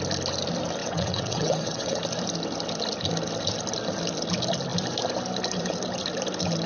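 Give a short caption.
Steady rain falling and splashing, a dense patter of drops, with a low hum coming and going underneath.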